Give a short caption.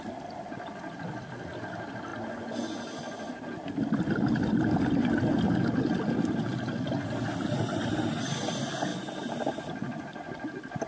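Scuba diver breathing through a regulator underwater: a short hiss of inhaled air through the demand valve.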